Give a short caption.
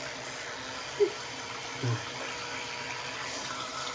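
Electric toothbrush buzzing in the mouth during tooth brushing, a steady hum over a steady watery hiss.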